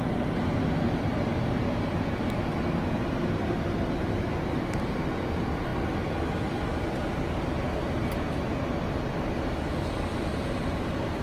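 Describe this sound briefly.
Steady rushing airflow and engine noise inside an Airbus A330-200's flight deck, descending on approach, with a few faint ticks.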